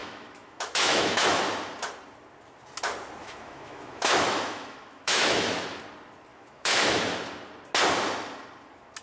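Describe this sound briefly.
Romanian "G" kit AK-47 rifle in 7.62×39 fired semi-automatically.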